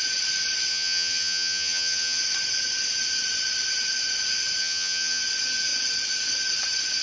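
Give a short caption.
Steady chorus of insects, crickets or cicadas, made of several shrill held tones.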